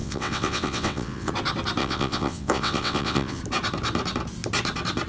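Edge of a poker chip scratching the coating off a paper scratch-off lottery ticket in quick repeated strokes, several a second.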